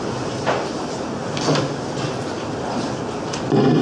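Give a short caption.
Knocks and thumps from handling at a lectern: a couple of light ones.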